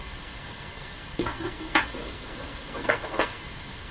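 Hands handling a sports headset at the radio: a few short light clicks and knocks, about four, between a second and a half and three and a half seconds in.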